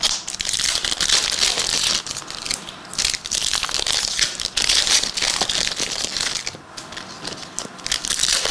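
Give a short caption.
Foil trading-card pack wrappers being torn open and crinkled by hand, in several crackly bursts with short pauses between them.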